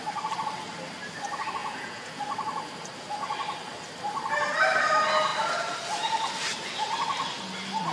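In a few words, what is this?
animal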